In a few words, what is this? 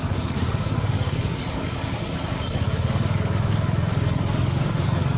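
vehicle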